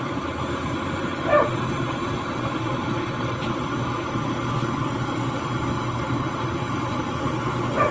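Steady low rumbling hiss of a burner heating a pot of cooking oil, broken twice, about a second in and near the end, by a short high yelp.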